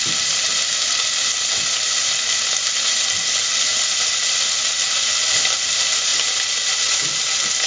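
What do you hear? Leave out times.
Sliced pork frying in a nonstick pot, the sizzle growing steadily louder as the pot heats.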